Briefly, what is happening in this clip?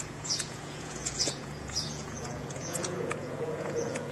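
Cats eating close by, their chewing on dry kibble making small crisp clicks.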